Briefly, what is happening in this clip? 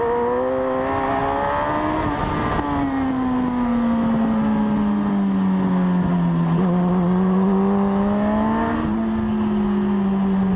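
1000cc Suzuki superbike engine at racing speed, heard from an onboard camera.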